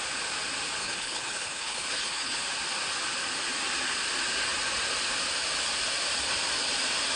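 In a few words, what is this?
rushing water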